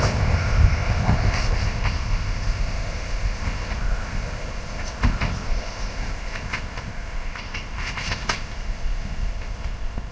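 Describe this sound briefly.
SA133 diesel railbus passing close by.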